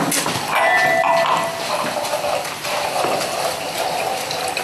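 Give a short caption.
Red wine being poured from a bottle into a stemmed wine glass, the liquid gurgling and splashing into the glass.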